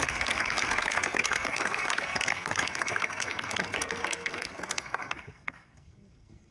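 Audience applauding: dense clapping that thins out and dies away about five and a half seconds in, with a few last claps.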